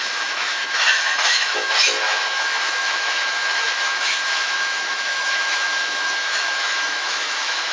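Coal train's hopper cars rolling past, their steel wheels on the rail making a steady rolling noise. A thin steady high tone runs through it, with a few brief louder bursts between about a half and one and a half seconds in.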